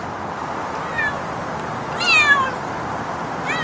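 Seal-point cat meowing three times, each call falling in pitch; the middle one is the longest and loudest.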